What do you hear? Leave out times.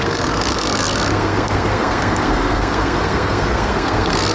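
Shallow, stony small river flowing, a steady rush of water.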